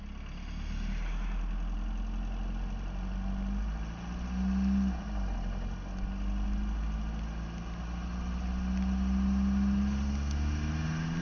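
Audi Q5 2.0 TDI four-cylinder diesel driving on a wet road, heard from a camera at the front grille: heavy wind rumble on the microphone with tyre noise and the engine note climbing steadily, dipping once near the end at a gear change.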